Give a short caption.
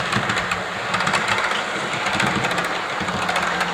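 H0-scale model Tangara double-deck electric multiple unit running along the track.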